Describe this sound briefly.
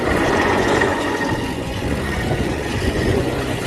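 Wind rushing over the camera microphone and a mountain bike's tyres rolling over dry leaves and dirt on a fast downhill singletrack run, a steady loud rumbling noise.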